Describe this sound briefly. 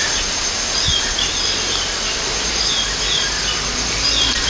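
Outdoor insect ambience.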